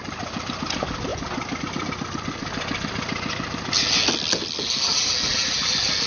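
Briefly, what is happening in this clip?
Fishing reel being cranked in with a ratcheting clicking while a fish is fought to the boat, over a small outboard motor running at idle and hiss of wind and water.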